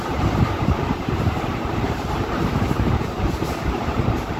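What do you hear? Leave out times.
Steady low rumbling background noise with a fainter hiss above it, like a vehicle or machinery running nearby.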